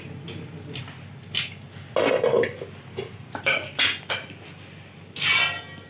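Stainless steel utensils clinking and scraping: a spoon against steel plates and a pot, and a lid being handled, in a series of short knocks with the loudest clatter a little over one and a half seconds in.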